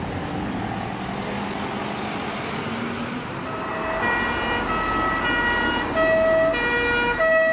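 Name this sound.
fire truck siren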